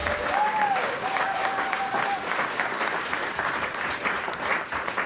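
Audience applauding, many hands clapping steadily, with a brief high call rising over it in the first two seconds.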